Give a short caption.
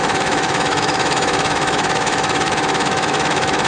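Super 8 film projector running steadily, a continuous mechanical whirr with one constant tone through it.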